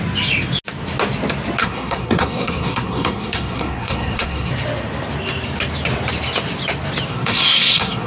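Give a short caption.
Roti dough being slapped flat between bare palms.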